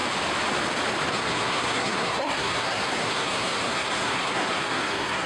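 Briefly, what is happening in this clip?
Mediterranean surf washing onto a sandy beach: a steady rush of water that swells louder a few times as bigger waves break.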